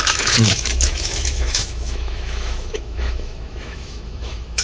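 Plastic biscuit wrapper crinkling as it is picked up, loudest in the first second, then faint scattered ticks and rustles.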